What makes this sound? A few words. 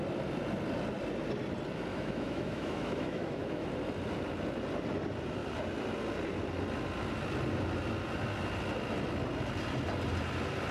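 diesel engine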